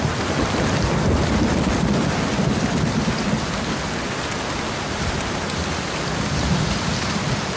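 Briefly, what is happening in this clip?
Rainstorm: steady rain, with thunder.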